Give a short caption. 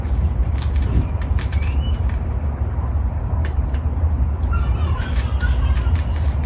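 Steady high-pitched insect chorus, crickets trilling without a break, over a low steady rumble.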